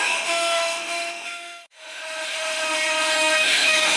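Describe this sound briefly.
Handheld rotary tool whining at high speed as it cuts a small sheet-metal tab held in a vise.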